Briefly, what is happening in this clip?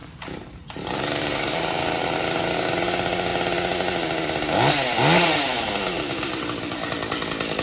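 Chainsaw up in the tree.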